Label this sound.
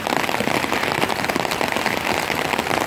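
rain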